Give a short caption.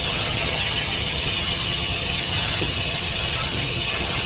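Vacuum cleaner running steadily, its hose nozzle sucking over a car's rear footwell carpet. It makes a constant rushing hiss with a high whine on top.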